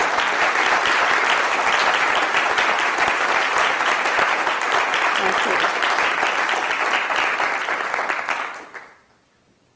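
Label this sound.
applause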